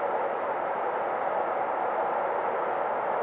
Passing train approching the valley, near Děčín, Czech Republic - landscape shaping sound
the recording was made on 12th of may (2012) in the evening hours, simply with a Zoom H4n. the place is located hillside over the labe/elbe river. trains passing the valley near Decin can be heard several minutes in advance, depending on the circumstances even up to almost 10 minutes (especially trains coming from the north direction). If you listen intently you can hear the certain filtering of the different meanders of the labe/elbe since the railway leads exactly along the river through the mountains. included other sounds: people talking nearby, dog (grisha) barking, no birds singing but airplane passing, ...
Unfortunately I can't contribute a longer recording due to the bad wind protection I had at my disposal that day.
24 June, ~15:00